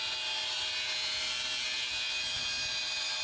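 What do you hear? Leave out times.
Angle grinder with a cutoff wheel cutting steel: a loud, steady whine with grinding, held in the cut without a break.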